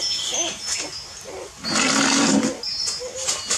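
Nursing puppies squeaking and whimpering in short, faint calls. About one and a half seconds in there is a louder, rough sound lasting under a second.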